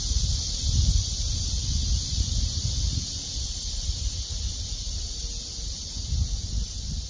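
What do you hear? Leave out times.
A chorus of cicadas buzzing in one continuous high-pitched drone.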